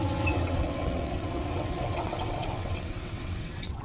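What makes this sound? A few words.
water tap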